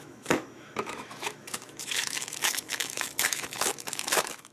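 Foil wrapper of a Yu-Gi-Oh Magic Ruler booster pack crinkling and tearing as it is pulled open by hand: a dense run of crackles lasting about three seconds from one and a half seconds in. There is a single sharp tap under half a second in.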